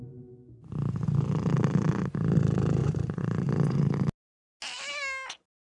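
A cat purring steadily for about three seconds, stopping abruptly. After a brief pause comes one short pitched call with a wavering pitch.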